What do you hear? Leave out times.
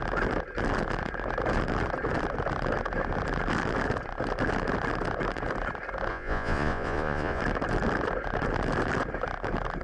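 Bicycle riding noise picked up by an action camera: wind on the microphone mixed with many quick knocks and rattles from the ride over the road surface.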